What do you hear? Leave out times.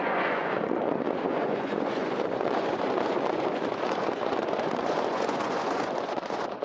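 Mitsubishi Regional Jet's Pratt & Whitney PW1200G geared turbofan engines on final approach and landing: a steady jet noise with low engine tones.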